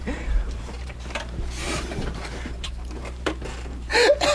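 Two men laughing almost silently, with faint breathy wheezes and soft rubbing and rustling, then loud short bursts of laughter near the end.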